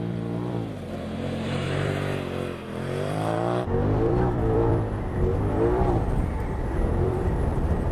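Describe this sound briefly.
Polaris RZR Turbo S side-by-side's turbocharged twin-cylinder engine revving hard as it is driven around a dirt track. The pitch climbs and falls again and again.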